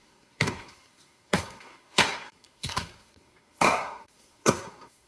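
Grocery items set down one after another on a kitchen counter: about seven separate knocks of cans, a glass jar and packages, roughly one every three-quarters of a second, some with a short clinking ring.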